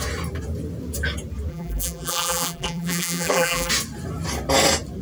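A stainless steel bowl and a plastic cup being handled during a meal: light scraping and knocking, with one sharp clink on the bowl about three seconds in, the loudest sound, and another knock near the end.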